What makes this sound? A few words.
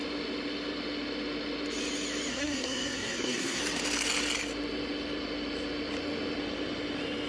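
hydraulic pump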